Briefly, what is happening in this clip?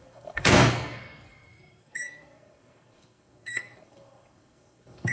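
Microwave oven door shut with a sharp clunk.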